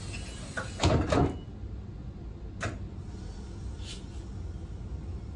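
Train's sliding passenger doors closing at a station stop: a loud double thud about half a second in, followed by two fainter clicks, over a steady low hum.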